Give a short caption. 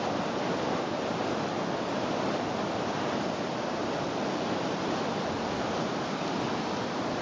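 Rushing water of a river in spring flood, a steady loud noise that holds without a break.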